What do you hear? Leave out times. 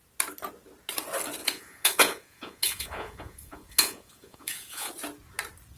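Chicken pieces in masala being stirred in a metal pressure cooker, with irregular scraping and clattering strokes against the pot.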